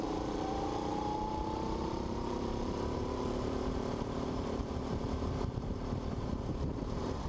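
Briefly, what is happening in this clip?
Go-kart engine heard from on board at racing speed, its pitch dropping as it slows into corners and climbing again on the straights several times, over a steady low rumble.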